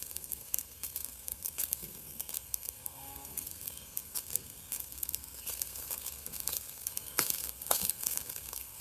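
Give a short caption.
Homemade cat-food-can alcohol stove burning down, with irregular crackles and ticks throughout.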